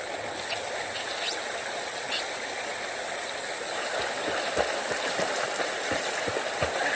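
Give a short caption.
Steady rush of flowing river water.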